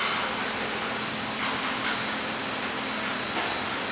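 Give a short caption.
Stretch hooding packaging line running.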